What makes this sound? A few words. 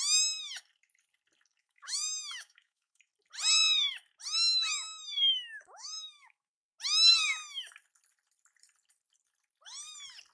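kitten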